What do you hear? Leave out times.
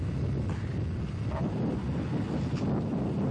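Wind buffeting a camcorder's microphone.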